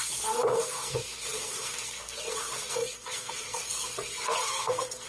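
Tap water running into a kitchen sink while dishes and a colander are rinsed, with a few knocks and clatters of the ware against the sink, the loudest about a second in.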